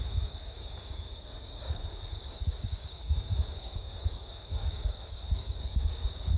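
Night insects calling: a steady high trill with short, higher chirps about once a second. Underneath are low rumbling and irregular bumps on the microphone.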